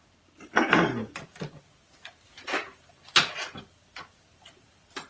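Irregular metallic clicks and knocks of hand tools being handled and fitted on an air engine's cylinder parts. There is a louder clatter about a second in and a sharp click a little after three seconds.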